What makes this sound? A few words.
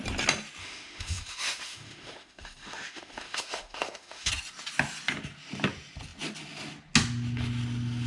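hot wire cutter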